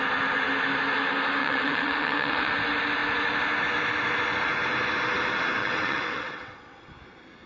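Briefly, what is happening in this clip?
Gauge 1 model Class 66 diesel locomotive's onboard sound system, playing a steady diesel engine running sound through a small loudspeaker.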